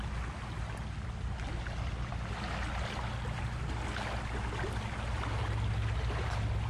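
Small wind-driven lake waves lapping and washing at the shoreline, a steady wash of water over a steady low rumble.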